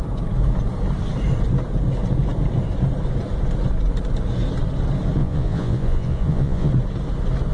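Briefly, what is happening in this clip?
Car engine and tyre noise heard from inside the cabin while driving over a wet, muddy dirt road, a steady low rumble with scattered light knocks.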